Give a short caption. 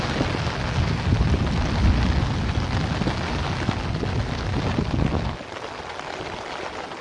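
Heavy rain falling steadily on crops and waterlogged ground.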